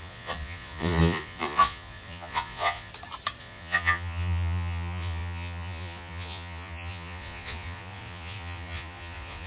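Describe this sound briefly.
A large glass jar of pickled cucumbers and tomatoes being opened and handled: scattered clicks and knocks of the metal lid and utensils against the jar, with the liquid of the brine.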